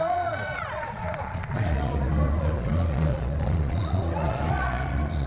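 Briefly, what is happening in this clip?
Basketball game on a hardwood gym court: the ball bouncing as players dribble.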